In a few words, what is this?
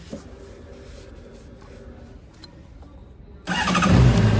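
motorcycle engine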